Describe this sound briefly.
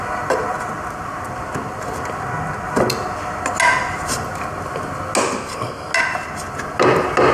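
Flat screwdriver prying at the stuck aluminium side case of a Loncin 80cc pocket bike engine.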